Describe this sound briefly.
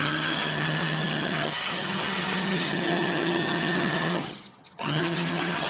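Electric stick blender running in a saucepan of cooked cauliflower and stock, puréeing it into soup.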